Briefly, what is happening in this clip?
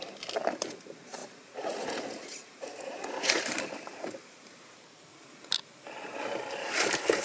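1/8-scale RC crawler truck's 550-size electric motor and gear drive whining, rising and falling in pitch with the throttle, while its tyres scrape and scrabble over rock. Several loud scraping stretches stand out, and the sound cuts off abruptly a couple of times.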